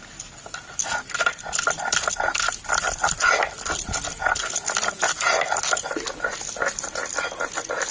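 Bengali shil-nora (flat stone grinding slab and hand stone) grinding raw prawns into paste: a quick, continuous run of rough rasping back-and-forth strokes of stone on stone, starting a moment in.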